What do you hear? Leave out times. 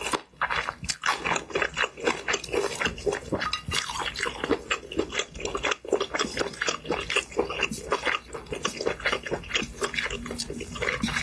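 Eating sounds: noodles slurped and chewed with a dense run of wet smacking clicks, and chopsticks now and then knocking the bowl.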